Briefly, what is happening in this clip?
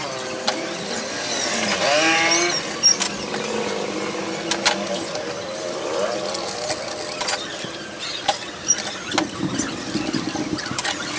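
Small metal clicks and taps of hand tools working on a Honda Dio engine's valve gear while the tappet clearances are set.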